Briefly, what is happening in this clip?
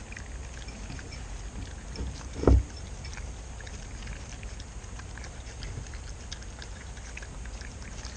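Raccoon foraging in birdseed on a wooden feeding table.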